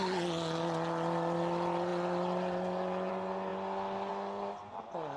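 Peugeot 206 rally car's engine held at high revs as it drives past, its pitch climbing slowly for nearly five seconds, then dropping sharply as the driver lifts off about five seconds in. The sound cuts off suddenly just after.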